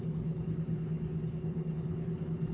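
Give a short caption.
Airbus A318's CFM56-5B jet engines running at idle during taxi, heard from inside the cabin: a steady hum with two low droning tones that do not rise.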